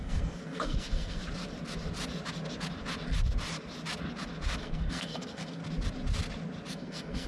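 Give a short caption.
Repeated soft rubbing and scratching strokes from a hand stroking a kitten's fur, with a few low bumps.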